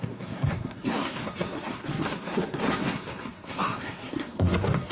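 Footsteps on a hard floor with irregular taps, knocks and rustling as a man moves about and handles things, with a few heavier thumps near the end.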